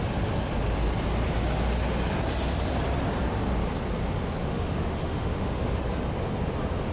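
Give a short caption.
Road traffic at a city intersection: a steady rumble of vehicles running and idling nearby. Two short bright hisses stand out.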